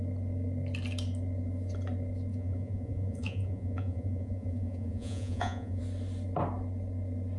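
Light clinks and knocks of a cup and utensils against a stainless-steel mixing bowl as fresh cream is poured in, the two sharpest knocks near the end. A steady low hum runs underneath.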